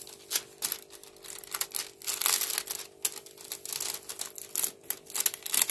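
Hand rubbing and pressing across the plastic protective film of a diamond painting canvas, a run of soft, irregular crinkles and small clicks as the folded canvas is flattened out.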